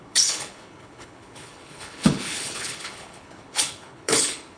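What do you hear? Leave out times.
Foam packing and cardboard being handled as packing pieces are pulled out of a box: irregular scrapes, rustles and squeaks of foam against cardboard, with a few sharp knocks.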